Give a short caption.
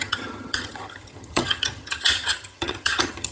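A laptop hard drive in its metal caddy being levered out of its plastic drive bay with a small screwdriver: irregular clicks, taps and short scrapes.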